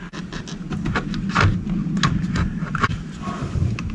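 Irregular light clicks and taps of small plastic RC car parts being handled and pressed together by hand, with one sharper click right at the start.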